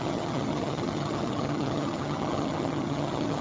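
Fishing boat's engine running in a steady drone as the boat comes in through the surf.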